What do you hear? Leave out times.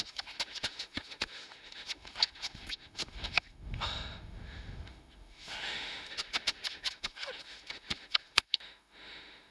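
Hollow clay bricks being dug into the soil and set by hand: irregular sharp clicks and knocks with stretches of scraping as soil is moved and the bricks are shifted into place.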